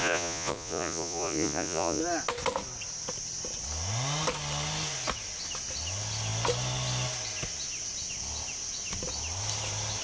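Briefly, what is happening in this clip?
Axe chopping firewood.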